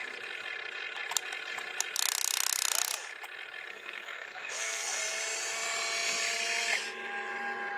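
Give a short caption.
RC excavator's electric motors and gearboxes whining as the boom, bucket and turntable move, the pitch gliding up and down as the motors start and stop.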